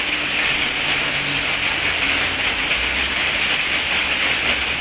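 Steady background hiss with a faint low hum underneath, unchanging throughout; no distinct events.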